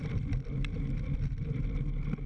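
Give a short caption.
Mountain bike ridden fast over a dirt trail, heard through a camera mounted on the fork: a loud, steady rumble of wind and tyre vibration with frequent small knocks and rattles from the bumps.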